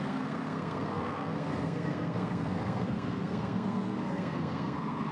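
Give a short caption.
A pack of racing cars and a school bus running together around an asphalt oval: many engines going loud at once in a steady, unbroken din.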